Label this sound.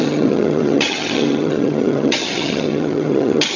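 sledgehammer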